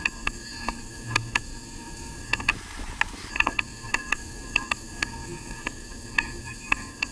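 Footsteps on dry, frozen snow making short sharp irregular crackling squeaks, about twenty in all and bunched most thickly in the middle, over a steady background noise.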